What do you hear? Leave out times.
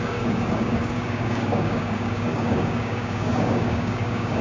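Haas VF-3YT/50 CNC vertical machining center running, a steady mechanical hum with faint steady tones as the spindle head moves.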